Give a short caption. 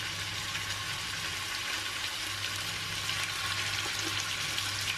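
Chicken breast pieces sizzling and crackling in hot oil in a non-stick frying pan as they are laid in with tongs, the sizzle growing louder as more pieces go in.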